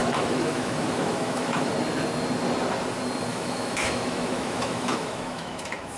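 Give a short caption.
Miele S6 canister vacuum running on carpet with a steady motor hum, broken by several sharp clicks and knocks.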